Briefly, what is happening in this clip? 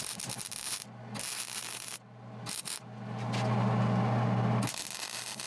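MIG welder laying short tack welds around a steel nut pressed into a small starter coupling.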